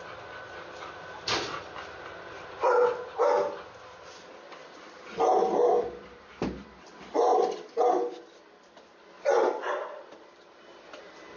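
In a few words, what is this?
dog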